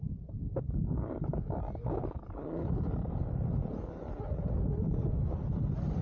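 Wind buffeting a helmet-mounted camera's microphone while skiing downhill, a gusty low rumble that grows louder in the second half, mixed with skis sliding on packed snow.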